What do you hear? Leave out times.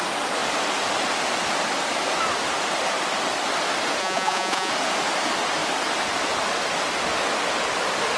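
Mountain stream cascading over rocks: a steady, loud rush of white water.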